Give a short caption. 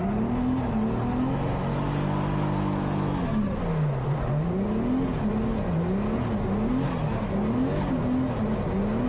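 Toyota 86 drift car's engine heard from inside the cabin, under hard throttle. It climbs steadily through the revs, holds high with a few drops.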